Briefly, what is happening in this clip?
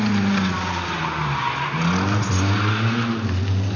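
Opel Corsa rally car driven hard through tight turns: the engine revs rise and fall several times.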